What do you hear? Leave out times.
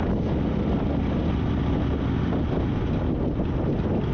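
Harley-Davidson Fat Boy's V-twin engine running at road speed under a steady rush of wind.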